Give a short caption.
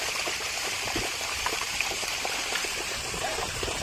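Bullocks' hooves and a plough sloshing through a flooded, muddy field: a steady run of small splashes in the water.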